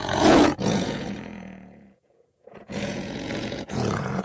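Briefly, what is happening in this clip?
A lion roaring repeatedly.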